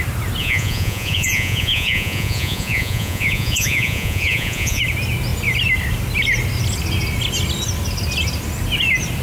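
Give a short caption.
Many small birds chirping in a dense chorus, short quick calls overlapping all the way through, over a steady low background rumble.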